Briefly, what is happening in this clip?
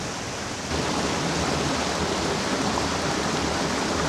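Small waterfalls cascading into a rocky stream pool: a steady rush of water.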